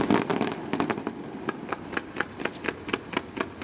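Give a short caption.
Distant fireworks display.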